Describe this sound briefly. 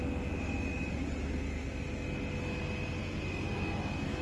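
Concrete line pump and truck mixer running together: a loud, steady machinery drone with a constant high whine over it.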